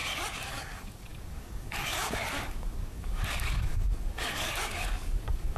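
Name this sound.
fishing reel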